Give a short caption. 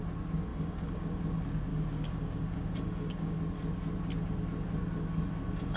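Third-generation Pontiac Firebird's Chevrolet small-block V8 idling steadily through its exhaust.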